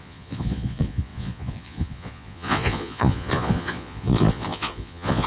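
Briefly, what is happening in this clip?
Split wooden kindling sticks knocking and clacking together as they are handled and leaned into a teepee fire lay, in irregular knocks.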